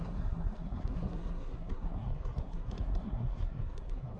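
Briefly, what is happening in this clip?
Wind buffeting the microphone of a camera on a moving bicycle: a steady low rumble.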